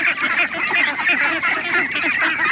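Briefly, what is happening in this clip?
A large flock of brown, mallard-patterned domestic ducks quacking all at once: a dense, continuous din of overlapping calls. The hungry flock is clamouring at feeding time.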